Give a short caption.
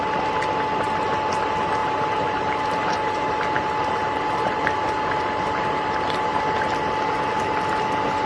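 Tomato sauce and broth with rigatoni coming to a boil in a cast-iron skillet on an induction cooktop: steady bubbling with small scattered pops. A steady high tone sounds underneath.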